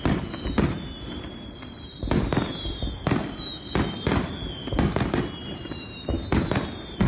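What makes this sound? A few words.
fireworks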